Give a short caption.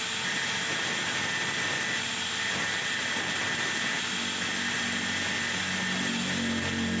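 Electric angle grinder running steadily with a high whine.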